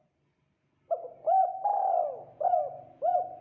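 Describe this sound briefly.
Spotted dove cooing.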